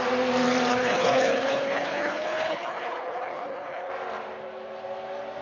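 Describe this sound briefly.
Ferrari XX-programme track cars' V12 engines at high revs, the pitch climbing through each gear and dropping at the shifts, with several cars overlapping as they come past one after another.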